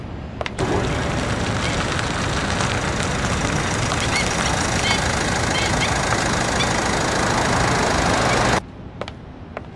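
A car running: a steady, even noise with a few faint high chirps. It starts about a second in and cuts off abruptly near the end.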